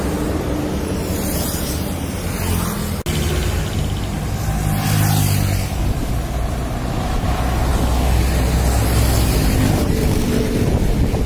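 Heavy diesel trucks and road traffic: a tractor unit hauling a container trailer pulls away, then, after an abrupt cut about three and a half seconds in, a Hino 500 container truck runs along the highway with a deep engine rumble and tyre noise, and cars pass.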